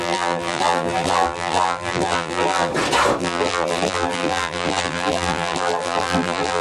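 Wooden coffin smoothing plane being pushed across the grain of a board in quick, short, even strokes, about five a second. Its blade is unsharpened and nicked, yet it still cuts shavings.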